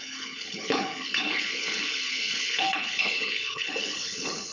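Chopped onion and green chillies sizzling in hot ghee in an aluminium pressure cooker, stirred with a metal ladle that clinks and scrapes against the pot about five times.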